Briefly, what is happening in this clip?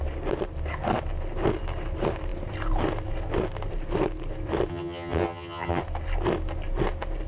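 Ice being crunched and chewed between the teeth.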